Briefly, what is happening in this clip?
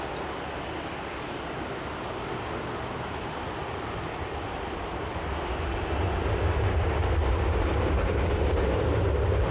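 Airbus A380-841 airliner's four Rolls-Royce Trent 970 turbofan engines running up for takeoff.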